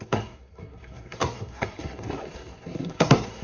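Cardboard shipping box being pulled open by hand, its flaps scraping and cracking in irregular sharp snaps, loudest about three seconds in, with plastic air-pillow packing rustling inside.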